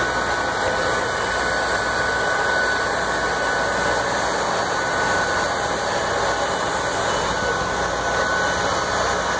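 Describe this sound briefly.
Electric air blower running steadily, pumping air into an inflatable water walking ball. A faint steady whistle runs through much of it.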